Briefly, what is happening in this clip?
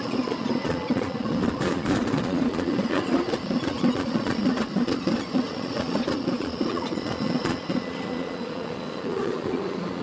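Tram running along its rails, heard from inside the car: a steady rumble of wheels and running gear, with scattered clicks and clatter from the wheels on the track and a faint high steady whine.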